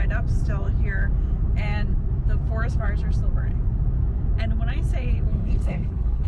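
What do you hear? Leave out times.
Steady low rumble of road and engine noise inside a moving car's cabin, under conversation.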